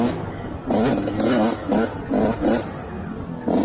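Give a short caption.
Small dirt bike engine revving hard through the gears on a motocross track. Its pitch climbs in repeated runs, with short throttle-offs between them.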